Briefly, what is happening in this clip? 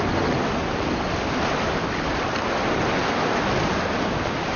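Sea ambience: steady surf and wind, slowly fading.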